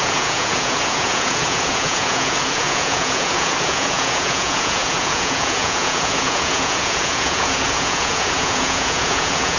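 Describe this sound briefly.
Small wild mountain stream rushing and splashing steadily, an even hiss of flowing water.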